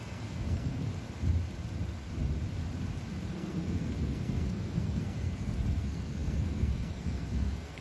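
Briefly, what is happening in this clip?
Thunder rolling over steady rain.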